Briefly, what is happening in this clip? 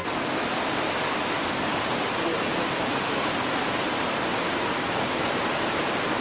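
Waterfall rushing steadily in a narrow sandstone slot canyon, a constant even hiss of falling water.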